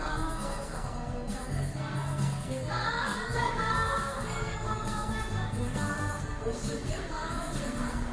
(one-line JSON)
{"title": "Zhongzheng District, Keelung - singing", "date": "2012-06-24 14:41:00", "description": "Two girls are singing, Sony PCM D50 + Soundman OKM II", "latitude": "25.15", "longitude": "121.77", "altitude": "12", "timezone": "Asia/Taipei"}